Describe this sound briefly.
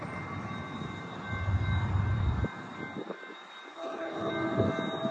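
Norfolk Southern freight train approaching behind GE C44-9W diesel locomotives, engines rumbling. The locomotive's air horn sounds faintly.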